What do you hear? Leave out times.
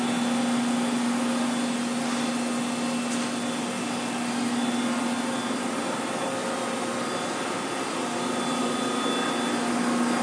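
Powered-up industrial machinery running with a steady whir and a constant low hum.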